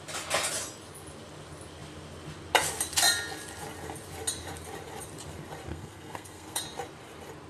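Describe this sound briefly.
A steel spoon scraping and clinking against a small stainless steel pan, stirring sugar as it melts into caramel.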